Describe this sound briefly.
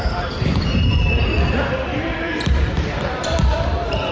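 A volleyball being struck and bouncing on a hardwood court in a large, echoing sports hall: a scatter of sharp ball impacts amid players calling out.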